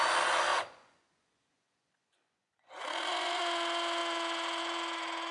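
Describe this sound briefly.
Cordless drill with a masonry bit boring a pilot hole for a Tapcon screw into concrete. It makes two runs: a short burst that rises in pitch as the motor spins up, a pause.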